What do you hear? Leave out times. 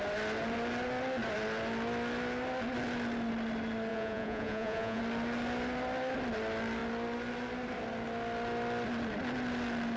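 Ferrari F430 GT2 race car's V8 engine heard from inside the cockpit at racing speed, its pitch climbing and stepping back down with gear changes several times.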